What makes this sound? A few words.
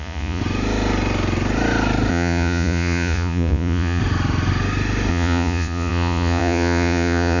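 motorcycle engine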